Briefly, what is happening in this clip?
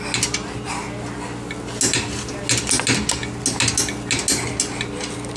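Metal baby gate rattling and clinking as a baby grips and shakes its bars: irregular sharp clicks in quick clusters.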